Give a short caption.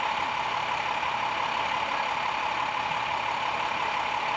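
Fire apparatus engines running at a fire scene: a steady idle with a pulsing low hum.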